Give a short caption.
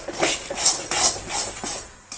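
A spoon stirring and scraping through thick mung dal halwa in a metal pan, a string of short scrapes and knocks.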